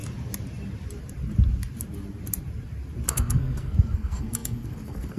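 Irregular small metallic clicks and scrapes as the tap clip is moved over the stainless-wire turns of a base loading coil, over a low rumble.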